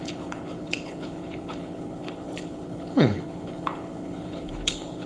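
Close-miked chewing: soft wet mouth clicks and smacks scattered through, with one short hum from the throat that falls in pitch about three seconds in.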